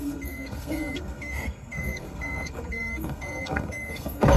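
Car's warning chime beeping steadily about twice a second, as with the key left in the ignition and the driver's door open. A sharp knock sounds near the end.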